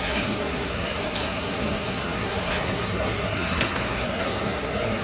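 Steady hum of idle, powered-on wire-processing machinery, with one steady tone and a few faint clicks.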